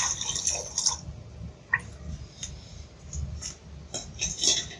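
Reduced milk pouring from a pot into a hot nonstick pan, splashing for about the first second, then a few light clinks of pots and utensils.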